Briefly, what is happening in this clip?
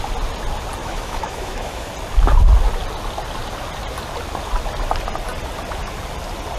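Outdoor ambience beside a shallow, slow river: faint water flow, low rumbling gusts of wind on the microphone with a few bumps, and scattered small clicks.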